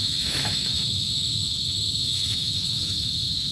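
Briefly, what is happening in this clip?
Insects trilling: a steady, unbroken high-pitched drone.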